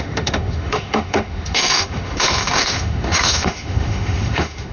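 Glass, spoon and ice clinking and rattling as a kulukki sarbath is made at a juice stall. There is a quick run of sharp clinks, with a few short rushing bursts in the middle.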